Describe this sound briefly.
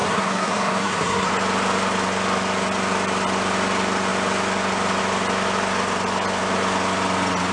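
Small four-stroke push lawn mower engine pull-started.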